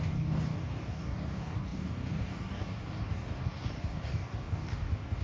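An engine running with a low, steady rumble.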